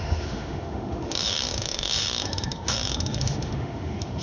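Fishing reel's drag buzzing for about two seconds as a hooked catfish pulls line off, followed by a few separate clicks from the reel.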